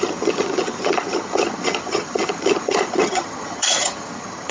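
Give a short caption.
Small screwdriver backing T8 Torx screws out of a steel cover plate: faint, closely repeated small ticks of the bit turning in the screw heads.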